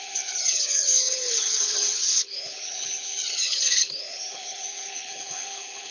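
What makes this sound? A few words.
rotary tool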